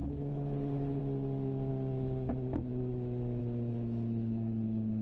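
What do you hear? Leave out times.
BMW S1000RR's inline-four engine and exhaust running under way at a fairly steady pitch. The pitch eases down and swells back up slowly as the throttle changes.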